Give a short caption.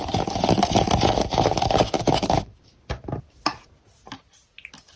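Fingernails tapping and scratching rapidly on a clear plastic cup.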